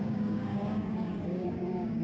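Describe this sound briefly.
Several dirt-track race cars' engines running around the oval at once, loud and steady, their pitch rising and falling as they accelerate through the turns and pass the fence.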